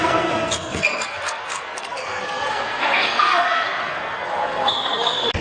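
Indoor handball play: a handball thumping on the court, with voices calling out and the echo of a large hall.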